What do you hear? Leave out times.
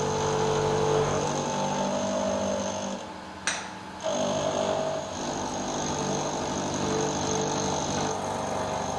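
Manual milling machine running a solid carbide end mill, climb-milling a flat on a steel cylinder blank, a steady machining whine made of several held tones that shows the cutter taking the cut easily.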